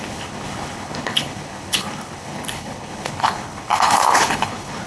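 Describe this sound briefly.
A bite into a whole raw yellow bell pepper.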